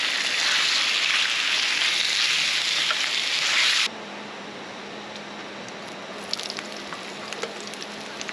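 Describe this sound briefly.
Chicken and bell peppers frying on a steel disc griddle over a propane burner.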